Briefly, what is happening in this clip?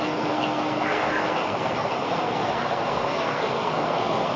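Shallow river rushing steadily over rocks and stones.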